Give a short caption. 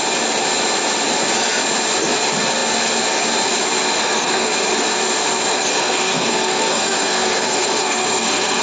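A Mirror-o-Matic mirror-making machine running steadily, a constant motor hum with a faint high whine, as its overarm strokes a polishing tool over a 33 cm glass mirror on the turning table. Faint soft ticks come now and then.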